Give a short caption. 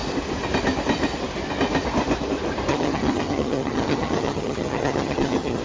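A train passing close by: a steady, loud rumble and clatter of wheels running on the rails.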